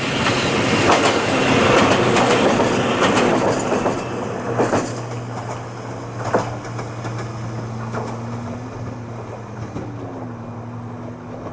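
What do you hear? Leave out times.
Ohmi Railway 300-series electric train passing, its wheels clicking over rail joints.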